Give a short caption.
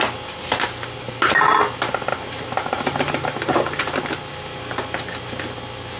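Light clinks and knocks of kitchen utensils handled while wheat flour is measured into a blender jar.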